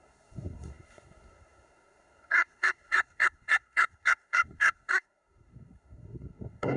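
A hunter's turkey call run through a series of about ten evenly spaced hen yelps, about four a second, as a locator call sent out to draw a gobble from a tom. Near the end a loud rush of noise starts suddenly.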